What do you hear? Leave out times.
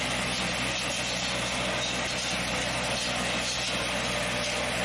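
Tractor engine running steadily while it drives a hydraulic hedge-trimming arm cutting through orchard tree branches, making a continuous mechanical drone with a constant rushing cutting noise over it.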